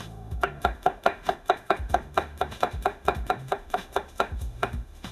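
Chef's knife chopping garlic cloves on a wooden cutting board: quick, even strokes of the blade knocking on the board, about five a second.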